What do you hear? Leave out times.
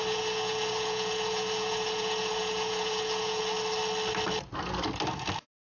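A steady hiss with a held mid-pitched hum.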